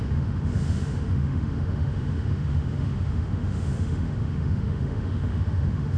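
A steady low rumble of background noise, with three soft hissing puffs about three seconds apart.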